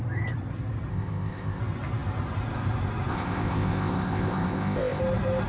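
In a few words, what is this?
combine engine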